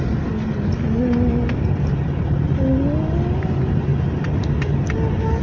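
Steady road and engine noise heard from inside a moving car's cabin, with faint pitched tones that slide up and down, coming and going a few times over it.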